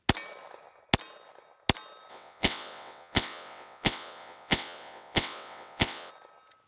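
Nine pistol shots from a Heckler & Koch Mark 23 Mod 0 .45 ACP, fired at a steady pace about two every three seconds. Each shot is followed by a short ringing.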